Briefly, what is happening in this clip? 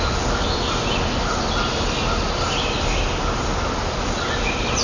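A dense chorus of many small birds chirping and singing over a steady background hiss and low rumble.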